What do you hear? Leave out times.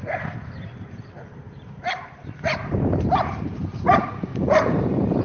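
Dogs barking in short repeated calls, with voices talking in the background.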